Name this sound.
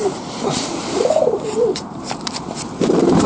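pigeon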